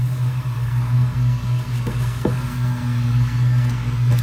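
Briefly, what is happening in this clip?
Scattered soft clicks and taps of hands wrapping electrical tape around a record player's idler wheel, over a steady low hum.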